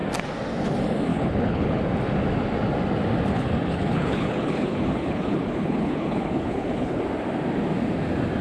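Steady rush of wind on the microphone and surf washing on the reef, with one sharp click about a third of a second in.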